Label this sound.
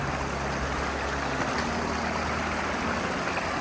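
stream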